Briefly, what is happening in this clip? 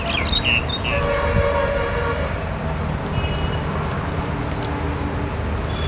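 A steady low engine drone.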